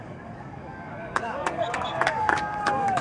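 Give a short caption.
Players and bench shouting during a beach handball game.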